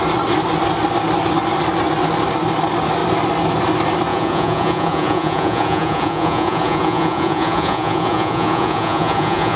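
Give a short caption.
Waste-oil burner firing into a furnace: a loud, unbroken roar of the flame, with a steady hum of fixed tones beneath it.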